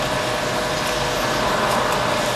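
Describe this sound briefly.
Steady mechanical hum and hiss with a faint steady tone running through it.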